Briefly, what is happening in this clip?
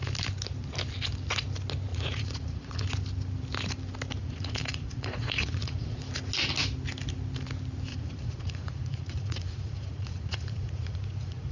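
Hands squishing sticky slime.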